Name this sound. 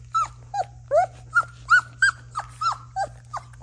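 dog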